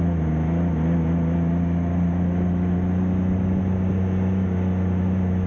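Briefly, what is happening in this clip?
Triumph Trident 660's inline three-cylinder engine through a Blackwidow 200mm aftermarket exhaust, cruising at a steady pitch.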